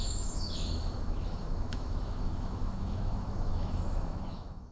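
Outdoor jungle ambience: birds and insects calling high and faint over a steady low rumbling noise, with a single faint click about two seconds in; the rumble falls away shortly before the end.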